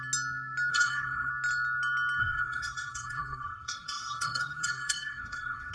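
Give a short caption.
Metal-tube wind chime ringing continuously as its clapper strikes the tubes again and again, several overlapping bell-like tones ringing on between strikes.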